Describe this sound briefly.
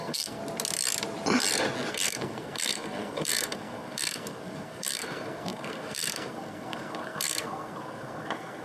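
Hand ratchet wrench with a socket tightening the clamp nut on a car battery's negative terminal.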